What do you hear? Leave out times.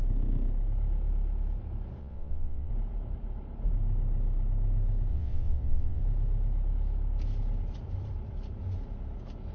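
Car engine running at low speed during a reverse parallel-parking manoeuvre: a low rumble that rises and falls in level several times.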